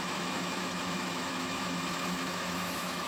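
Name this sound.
metal lathe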